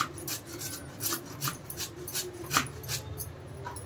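Pumpkin being grated by hand on a metal grater: repeated short rasping strokes of flesh scraped across the blades, about two or three a second, over a low steady hum.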